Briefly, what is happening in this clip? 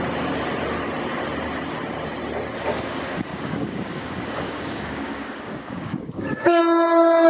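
TransPennine Express Class 185 diesel multiple unit running past along the platform, its underfloor diesel engines and wheels on the rails giving a steady rumble.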